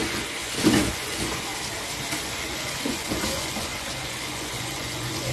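Fried chicken pieces scraped off a spatula into a pan of simmering, thickened sauce, with two short knocks about a second apart near the start, then the sauce bubbling steadily as it is stirred.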